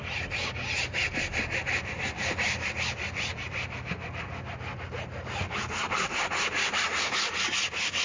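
A bristle brush scrubbing a car's fabric headliner in rapid, even back-and-forth strokes, several a second, with a steady scratchy hiss.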